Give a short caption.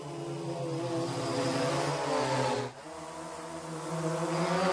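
Quadcopter drone's motors and propellers buzzing in a steady multi-tone hum that wavers as the rotors change speed.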